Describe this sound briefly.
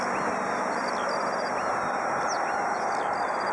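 Distant jet engines running as the aircraft rolls along the runway.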